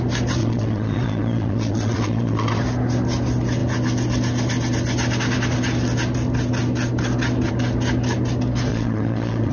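Paintbrush strokes spreading Mod Podge glue over a styrofoam disc: quick, faint, scratchy rubbing strokes, over a steady low hum.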